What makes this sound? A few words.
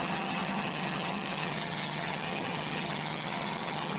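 car engine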